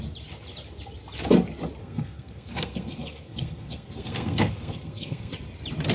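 Wet collapsible ring trap net (China duari) being hauled out of the water over a boat's side, giving irregular knocks, rustles and splashes, the loudest about a second in and near the end. Many short high bird chirps run underneath.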